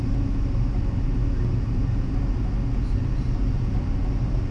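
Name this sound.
machinery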